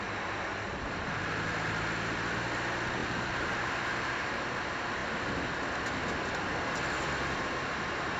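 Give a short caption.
Suzuki Swift race car at racing speed, heard from a low-mounted onboard camera: loud, distorting wind rush over the microphone covers the engine running hard, whose pitch shifts in steps with gear changes.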